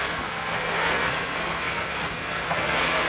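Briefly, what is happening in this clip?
Narrow-gauge train running.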